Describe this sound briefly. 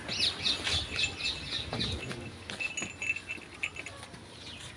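Small birds chirping.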